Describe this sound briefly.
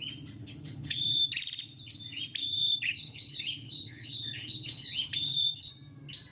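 Female prenjak calling in rapid runs of short, sharp, high chirps, with brief pauses between runs.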